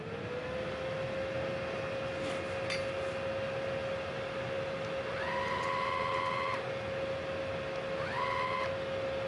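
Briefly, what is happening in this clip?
Inverter MIG welder switched back on and running with a steady whine.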